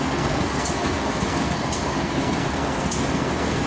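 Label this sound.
freight train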